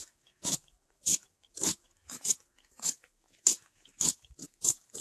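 Footsteps crunching in snow at a steady walking pace, a sharp crunch about every 0.6 s, with fainter crunches in between.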